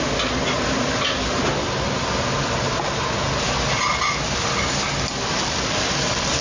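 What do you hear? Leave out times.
Steady restaurant-kitchen cooking noise.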